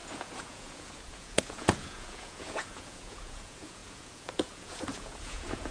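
Sparse sharp clicks and soft rustles of a person handling a tipi tent while pitching it. There are two clear clicks close together about a second in, and a few more spread through the rest.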